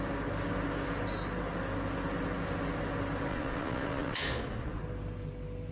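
Induction cooktop humming steadily with its cooling fan, then one short sharp click-beep as it is switched off, after which the hum drops lower.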